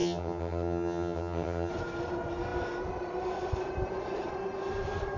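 The Engwe Engine Pro's 750 W hub motor whining under full pedal assist as the bike speeds up to about 28 mph. The whine is steady and rises slightly in pitch, over a low rumble of wind and fat tyres.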